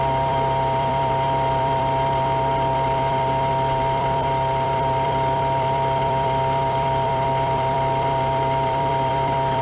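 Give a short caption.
A steady electrical hum: a low drone with several higher constant tones above it, unchanging, over a faint hiss.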